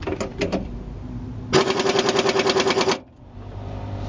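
Pneumatic impact wrench hammering rapidly for about a second and a half on a seized brake chamber mounting nut, without breaking it loose while the air supply runs low. After it stops, an air compressor starts up with a steady low hum.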